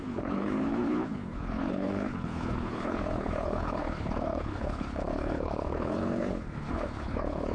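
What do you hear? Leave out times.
2022 Yamaha YZ450F's four-stroke single-cylinder engine under way, its pitch rising and falling again and again as the throttle is rolled on and off and it is shifted through the gears.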